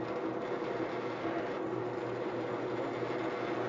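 Benchtop drill press running steadily with a motor hum while drilling a rivet hole through a wooden knife handle.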